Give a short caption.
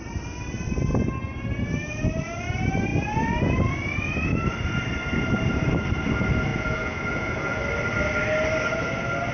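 Kintetsu 9020-series and 8600-series electric train pulling out and accelerating.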